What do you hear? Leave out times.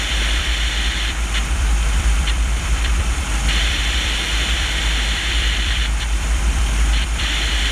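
Airflow rushing past a camera mounted on the landing-gear leg of a Cessna 150E in flight: a heavy low wind rumble throughout.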